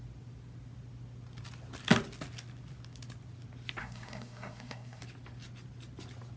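Pages of a hardcover picture book being handled and turned: paper rustling and crinkling, with one sharp paper snap about one and a half seconds in and scattered smaller rustles after it.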